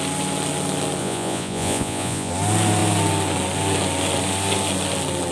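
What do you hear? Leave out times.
Husqvarna 542RBS backpack brush cutter's 42cc two-stroke engine running at high revs as its 2.4 mm nylon line cuts thick, tall grass. The engine pitch keeps wavering up and down, with a few brief dips in revs.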